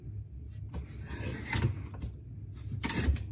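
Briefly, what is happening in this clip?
Spring-loaded wooden lever on a hinge being worked by hand.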